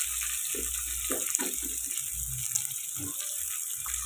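Freshly added diced onions, curry leaves and mustard seeds sizzling steadily in hot oil in a kadai, an even frying hiss.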